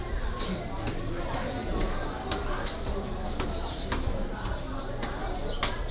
介壽獅子市場, Nangan Township - Walking through the market
Walking through the market, Traffic Sound
福建省, Mainland - Taiwan Border, 15 October